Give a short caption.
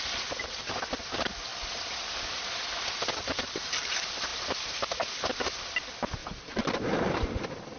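Sliced onions sizzling in oil in a frying pan, with a wooden spatula knocking and scraping against the pan as they are stirred.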